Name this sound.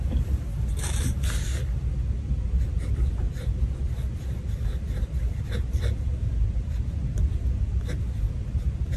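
pen writing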